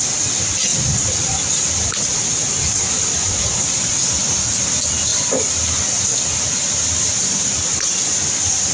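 Steady hiss with two sharp clicks, then a short animal call rising in pitch near the end.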